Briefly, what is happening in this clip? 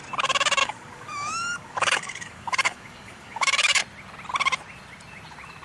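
Raccoons calling to each other in short, high squeaky chirps and squeals.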